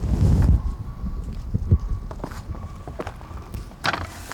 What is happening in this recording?
Sound effects > Human sounds and actions
un rastrillo en la tierra - a rake moving land
garden, work, tool